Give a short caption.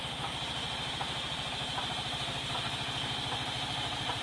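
Band sawmill running with a steady hum.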